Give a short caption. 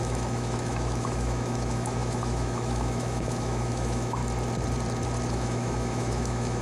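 Aquarium filter pump running steadily: a low hum under a constant trickle of water.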